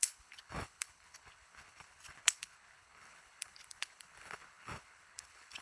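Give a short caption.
Small wood campfire crackling, with irregular sharp pops and snaps.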